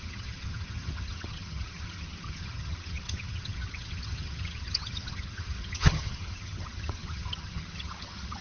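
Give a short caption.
Light rain falling on a river surface, a steady soft hiss.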